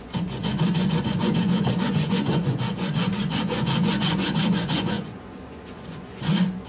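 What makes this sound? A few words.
hand saw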